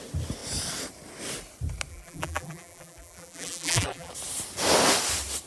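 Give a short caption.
Soft rustling and scattered light knocks of a phone being handled and moved about.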